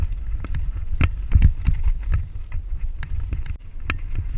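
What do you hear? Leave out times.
Mountain bike riding fast down a rough dirt forest trail, heard from a helmet-mounted camera: wind buffeting the microphone and tyres rumbling over the ground, with frequent sharp knocks and clatter from the bike over roots and bumps.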